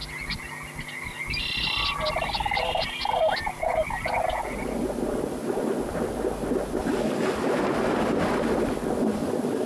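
A chorus of frogs calling, a low steady croaking drone with higher chirps over it. About four and a half seconds in, the calls give way to a steady rushing wash of water.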